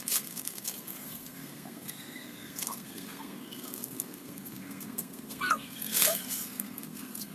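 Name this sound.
coconut leaves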